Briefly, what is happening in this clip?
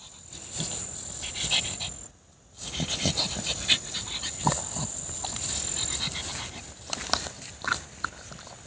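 Pug nosing and digging in dry grass: its sniffing and breathing close up, with irregular rustles and scrapes of dry grass under its face and paws.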